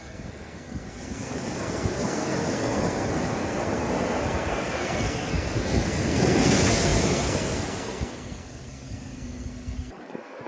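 Ocean waves breaking and washing up the beach, with wind rumbling on the microphone. The surf builds to its loudest crash about five and a half to six and a half seconds in, then eases off, and the low wind rumble cuts out abruptly near the end.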